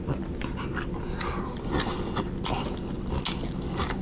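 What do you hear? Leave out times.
A person biting and chewing chicken wings, with irregular sharp crunches as the meat is gnawed off the bone.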